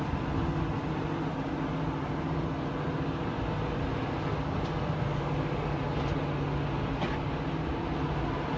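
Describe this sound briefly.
Class 55 Deltic locomotive's Napier Deltic two-stroke engines running with a steady note over the train's wheels on the rails, heard through an open carriage window.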